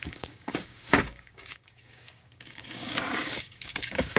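Cardboard shipping boxes being handled on a table: a heavy thump as a box is set down about a second in, then scraping and rustling of cardboard, and a box cutter drawn along the packing tape near the end.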